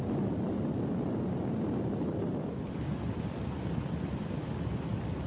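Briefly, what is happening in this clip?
Strong storm wind rushing in a loud, steady low roar.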